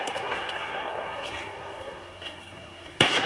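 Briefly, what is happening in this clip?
Shotgun shots at a clay shooting range.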